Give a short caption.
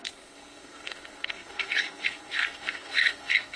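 Hand deburring tool twisted against the mouth of a trimmed brass .30-30 rifle case, cutting away the burr left by trimming.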